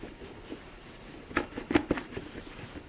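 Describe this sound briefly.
Plastic airbox of a Suzuki DR650 being worked out of the frame by hand.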